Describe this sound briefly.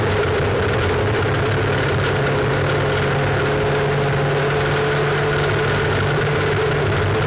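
Volkswagen rally car's engine running hard at fairly steady revs, loud inside the cabin, over the rumble of tyres on gravel.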